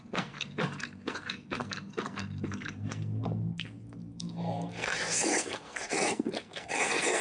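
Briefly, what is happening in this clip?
Close-miked chewing of spicy bibimbap, with dense crunching and wet mouth clicks throughout.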